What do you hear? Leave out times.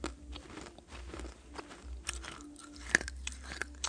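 Pieces of clay pot being bitten and chewed close to the microphone: irregular sharp crunches, some much louder than others, all the way through.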